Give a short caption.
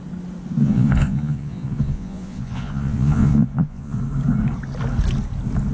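Wind buffeting an action camera's microphone as a low, rough rumble, with a few light knocks.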